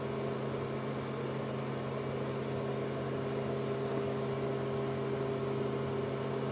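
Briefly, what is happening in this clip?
Steady hum of commercial kitchen machinery, several fixed tones under a low, even noise.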